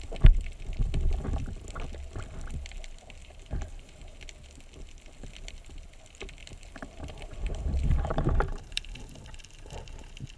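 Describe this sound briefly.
Underwater water noise around a spearfisher's camera.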